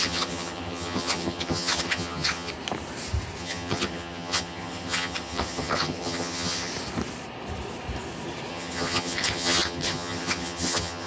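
Soft rustling and scattered light clicks of hands handling a paperback book and its paper pages, with a busier patch of rustles about nine and a half seconds in.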